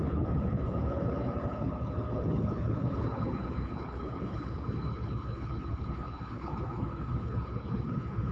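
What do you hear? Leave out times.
Harbour cranes lifting shipping containers at a container quay, their machinery running as a steady low drone under a steady high whine.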